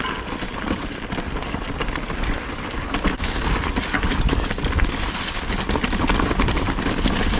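Specialized Turbo Levo electric mountain bike riding fast over rough trail: a dense, continuous rattle of chain slap, clattering parts and tyres on dirt and roots, over a steady low rumble.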